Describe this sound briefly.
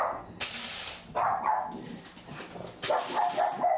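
A pug barking over and over at a running coffee grinder. The grinder's whirr starts as a few short bursts.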